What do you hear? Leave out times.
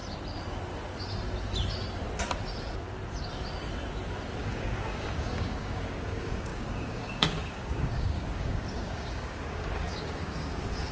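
Birds chirping in short, repeated calls over a steady low rumble of outdoor background noise.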